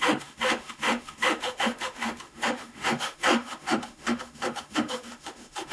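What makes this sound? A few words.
scratch stylus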